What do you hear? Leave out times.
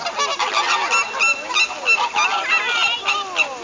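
A flock of American flamingos honking all together in a steady, overlapping din of goose-like calls.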